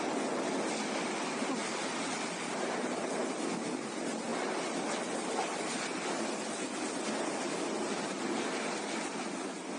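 Cyclone winds and driving rain: a loud, steady rush of storm noise that fades away near the end.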